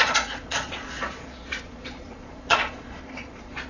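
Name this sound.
eating utensils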